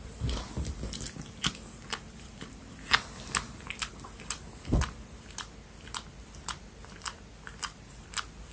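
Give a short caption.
A mother dog grooming her puppy, licking and nibbling its coat.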